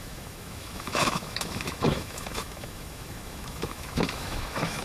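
A handful of short, scattered clicks and knocks from small objects being handled on the ice, over a steady low rumble.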